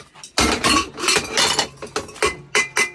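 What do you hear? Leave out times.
Metal pots and pressure-cooker bodies clanking and clinking against each other and the counter as they are handled: a quick, irregular run of sharp ringing knocks.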